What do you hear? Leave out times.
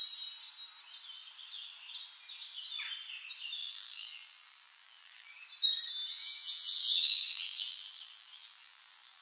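Birds chirping and trilling in high-pitched calls.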